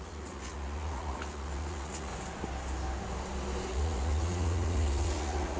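Wood fire roaring in a brick furnace under forced air from an inflatable-castle blower: a steady low rumble and rush with a few sharp crackles from the burning wood. The rush swells about four seconds in as the flames flare up.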